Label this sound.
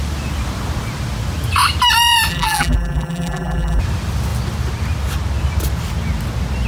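rooster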